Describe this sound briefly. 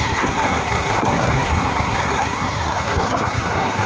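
A motor vehicle's engine running steadily, with a constant low hum under a noisy rush.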